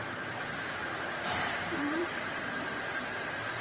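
Steady background hiss, with a short tearing, rustling sound about one and a half seconds in as pomelo flesh is pulled from the fruit's thick peel, followed at once by a faint, brief vocal sound.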